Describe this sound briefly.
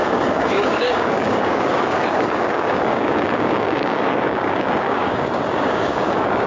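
Steady rushing and rumbling of a vehicle moving along a gravel road, with wind on the microphone.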